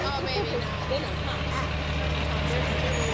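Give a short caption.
Fire department ladder truck's diesel engine running as it drives slowly closer, a steady low hum that grows gradually louder. Faint voices over it.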